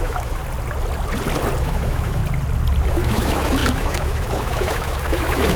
The city was flooded during the night, because of a very big storm in the city of Genappe. Normally on this place there's no river, but this morning there's water and waves.